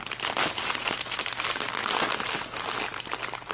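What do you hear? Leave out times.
Plastic poly shipping mailer being worked open by hand: the bag crinkling and rustling in irregular bursts as its packing tape is peeled back, with a few sharper crackles along the way.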